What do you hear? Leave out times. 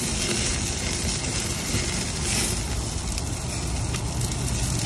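Bed of glowing lump charcoal under a rotisserie roast crackling and sizzling steadily, with many small sharp pops scattered throughout, as fat drips onto the hot coals.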